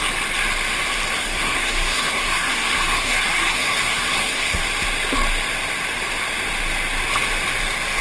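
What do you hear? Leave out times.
Whitewater rushing steadily through a shallow, rocky rapid, heard from the kayak.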